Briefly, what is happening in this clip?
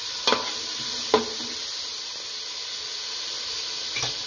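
Chopped red onions frying in hot oil in an aluminium pot.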